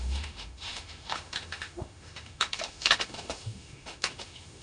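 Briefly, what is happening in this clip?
Light scrapes and taps on a concrete floor from a slingshot being flicked and dragged for kittens to chase.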